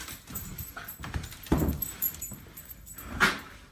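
A small dog moving about on a hardwood floor: faint, scattered clicks and taps, with a couple of soft thumps.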